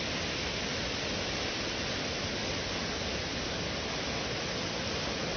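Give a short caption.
Steady rush of the Lower Tahquamenon Falls and its rapids, cutting in suddenly after a moment of near silence.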